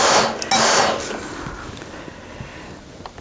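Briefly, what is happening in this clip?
Soft rubbing and handling sounds as small fabric pieces and a steam iron are moved on a wool pressing mat.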